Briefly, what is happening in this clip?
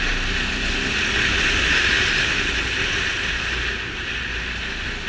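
Ducati Multistrada 620's air-cooled V-twin engine running under a climbing ride, mostly buried in wind rush on the microphone.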